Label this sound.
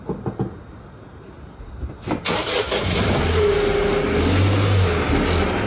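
car engine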